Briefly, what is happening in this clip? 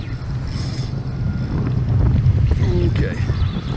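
Wind buffeting the camera microphone: a steady low rumble.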